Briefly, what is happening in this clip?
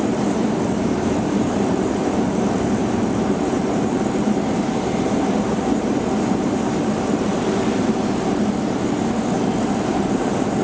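Konstal 105N tram running along the track, heard from inside the car: a steady rumble of wheels and running gear with a motor-and-gear whine.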